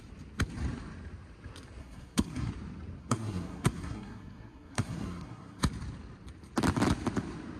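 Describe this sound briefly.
Aerial fireworks display: an irregular string of shell bursts, each a sharp bang with a rumbling echo.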